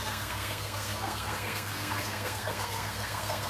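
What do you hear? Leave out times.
Aquarium water circulation: a steady rush and trickle of filter-driven water and bubbles in the tank, with a low steady hum underneath.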